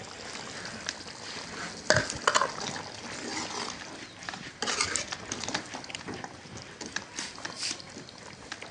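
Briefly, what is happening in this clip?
A pot of keema and potato curry simmering with a steady bubbling hiss, while a spatula stirs it and a ladle scrapes the pan. Several sharp knocks and clinks come from the utensils.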